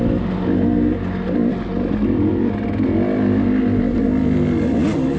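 KTM 300 two-stroke dirt bike engine being ridden, its revs rising and falling constantly with the throttle.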